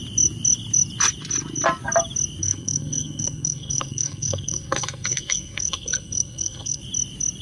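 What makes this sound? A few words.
insects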